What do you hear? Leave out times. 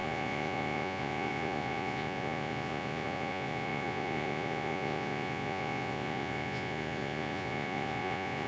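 Fendt 712 tractor engine running steadily under load, pulling a rotary harrow and seed drill, heard from the cab, with a steady high whine over the drone.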